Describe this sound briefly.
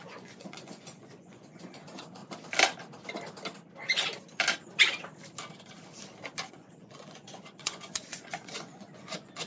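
Scattered light clicks and taps of a steel square, tape measure and pencil handled on pine boards and a wooden workbench.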